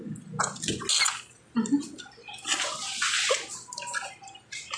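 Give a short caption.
Wet slurping and smacking of a two-week-old pug puppy sucking milk from a feeding syringe, with scattered handling clicks.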